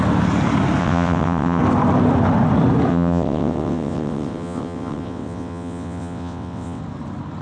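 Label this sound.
vehicle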